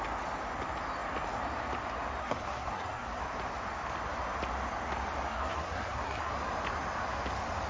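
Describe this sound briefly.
Steady outdoor background noise with a low rumble, scattered light ticks and a faint rapid high-pitched pulsing.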